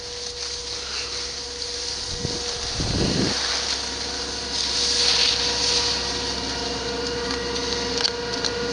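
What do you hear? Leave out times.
Wind rushing over the microphone and skis sliding on groomed snow during a fast downhill run, the noise swelling and easing.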